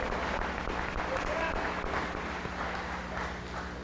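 Congregation applauding: a spread of hand claps that thins out and fades away over about three seconds.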